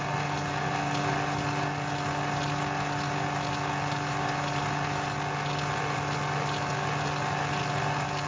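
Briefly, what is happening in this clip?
Metal lathe running steadily under power while single-point screw-cutting a 16 TPI UNC thread on an EN16T steel stud: a constant motor and gear-train hum with a steady high-pitched whine over it.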